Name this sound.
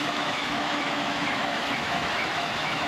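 crossing bell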